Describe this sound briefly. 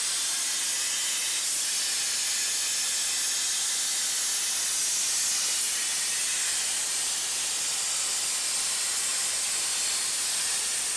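CNC plasma cutter torch cutting through 2.5 mm 316 stainless steel sheet: a loud, steady hiss, its tone shifting slightly a few times.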